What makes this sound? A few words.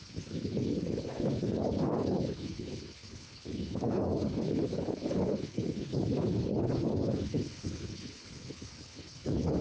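wind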